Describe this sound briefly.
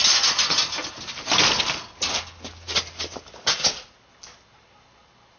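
A scuffle that ends with a small metal-framed table being knocked over.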